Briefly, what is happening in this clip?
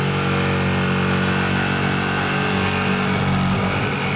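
Corded jigsaw cutting through a van's sheet-metal side panel, its motor running steadily.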